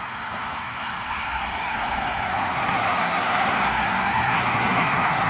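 Outdoor ambience of insects chirping steadily, with the noise of a vehicle growing louder from about one and a half seconds in.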